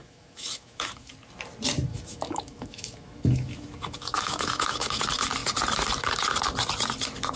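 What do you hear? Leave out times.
A stir stick scraping and clicking around a cup of gold acrylic paint as it is mixed.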